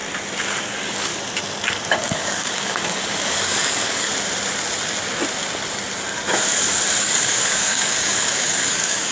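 Raw fish fillets sizzling on the grate of a small charcoal kettle grill over hot coals, a steady hiss with a few sharp pops early on. The sizzle steps up louder about two-thirds of the way through.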